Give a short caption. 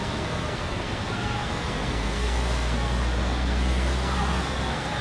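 City street traffic: steady road noise.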